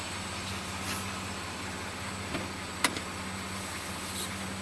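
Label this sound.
truck engine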